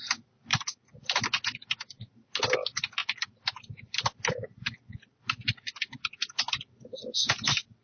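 Typing on a computer keyboard: irregular runs of quick keystrokes with short pauses between words.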